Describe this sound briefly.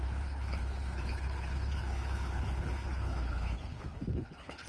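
New Holland 3630 tractor's diesel engine working steadily under load as it pulls a plough through dry soil.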